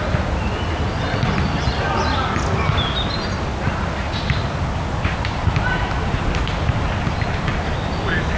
Moscow, Tsaritsino - Evening in the park
Park, Volleyball, Birds
Moscow, Russia, 19 May 2011, 18:15